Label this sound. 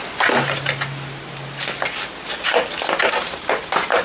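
rustling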